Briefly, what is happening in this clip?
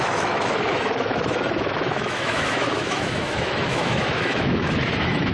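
Mi-35 Hind attack helicopter flying a display pass.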